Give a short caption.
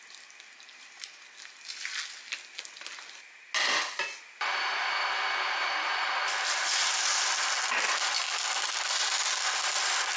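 Wooden chopsticks stirring a vegetable, glass-noodle and egg mixture in a glass bowl, clicking quickly against the glass.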